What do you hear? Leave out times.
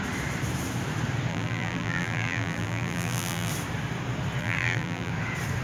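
Birds calling outdoors: scattered short calls.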